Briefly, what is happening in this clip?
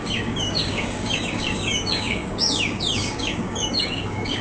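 Small flock of chestnut-tailed starlings chattering.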